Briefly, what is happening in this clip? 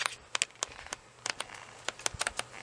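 Pages of a patterned paper pad being flipped by hand: dry paper crackling and rustling in many quick, irregular little clicks as each sheet turns.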